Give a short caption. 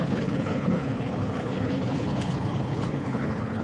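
Motorboat engine running steadily under way, over a continuous rush of wind and water.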